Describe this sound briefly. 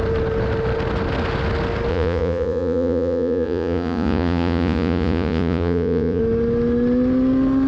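Race motorcycle engine at full racing revs. Its note climbs and falls with throttle and gear changes.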